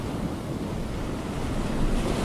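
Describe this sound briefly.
Ocean surf breaking on the beach.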